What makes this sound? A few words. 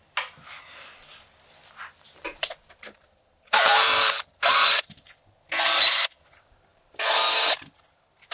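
power drill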